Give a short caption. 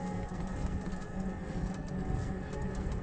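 A vehicle engine running steadily with a low hum, under constant rough road and wind noise.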